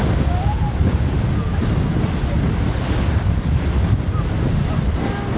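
Beehive Geyser erupting: a cone geyser jetting its water column out of its narrow nozzle, heard as a loud, steady rushing noise with a heavy low rumble.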